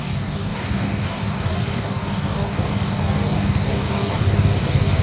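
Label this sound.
motor vehicle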